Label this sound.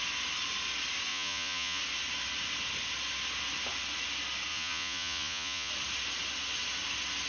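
machinery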